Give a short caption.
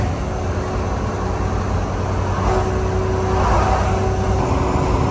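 Steady rumble of a vehicle on the move, engine and road noise.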